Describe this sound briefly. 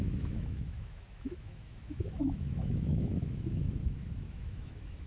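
Wind buffeting the microphone outdoors, in gusts that rise and fall, with a few faint high bird chirps.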